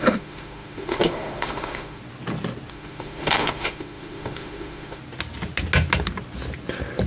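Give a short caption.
An American Lock 1100 padlock being handled and clamped into a metal bench vise: scattered metal clicks, rattles and knocks.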